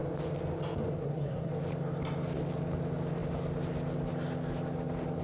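Steady hum of a machine or appliance in the room, with faint soft rubbing and pats as soft biscuit dough is rolled by hand on a floured wooden worktop.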